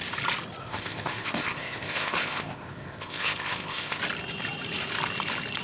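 A dry, crumbly sandy chunk being crushed and crumbled by hand, with scattered sharp cracks and gritty crunching as grains and crumbs pour and splash into a tub of water.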